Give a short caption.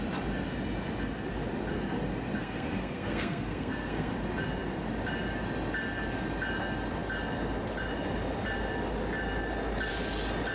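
An NJ Transit work train of empty gondolas and EMD Geep diesel locomotives rumbles and clatters through a grade crossing while the crossing bell rings steadily.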